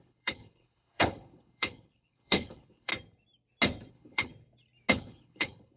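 About ten hammer blows on the steel steering knuckle of a Mercury Villager's front suspension, evenly paced at roughly three every two seconds, each with a brief metallic ring. The blows are struck to shock the worn lower ball joint's stud loose from the knuckle.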